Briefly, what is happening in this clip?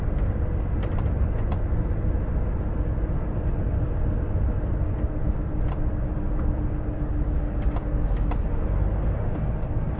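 Volvo FH 460 truck's 13-litre straight-six diesel running steadily while driving, a low drone with road noise and scattered light clicks and knocks.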